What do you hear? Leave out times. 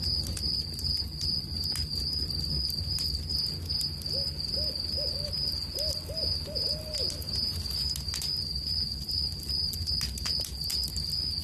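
Night-time nature soundscape.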